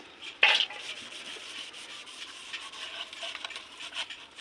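Rubbing and scraping on a split bamboo pot: a continuous dry, scratchy noise made of many short strokes, with one sharp knock about half a second in.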